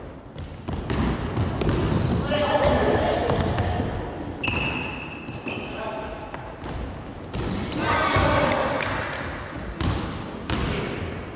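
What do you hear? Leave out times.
Basketball play on a wooden gym floor: the ball bouncing and thudding, sneakers squeaking in short high squeals, and players' voices calling out across a large echoing hall.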